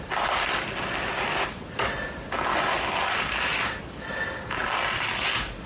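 Wool hand cards brushing sheep's wool: faint, scratchy strokes of the wire card teeth drawn through the fleece, roughly one a second, as the wool is carded for spinning.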